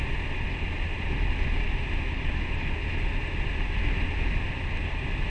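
Steady wind rush and road noise picked up by a helmet-mounted camera's microphone while riding a motorcycle, with no distinct engine note standing out.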